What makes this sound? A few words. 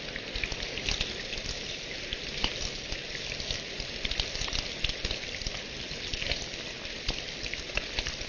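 rain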